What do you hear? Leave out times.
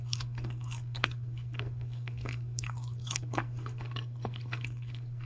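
Close-miked biting and chewing of a chocolate brownie: irregular soft bites and chewing with many small mouth clicks, over a steady low hum.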